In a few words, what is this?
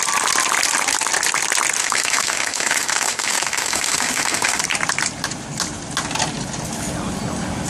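applause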